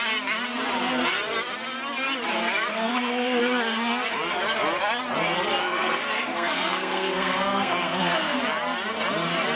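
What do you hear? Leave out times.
Several 1/5-scale gas RC trucks such as the Losi 5T race at once, their small two-stroke engines revving up and down in constant overlapping rises and falls as they take the jumps and corners.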